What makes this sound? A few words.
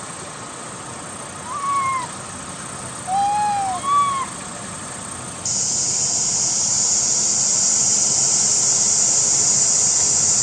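monkey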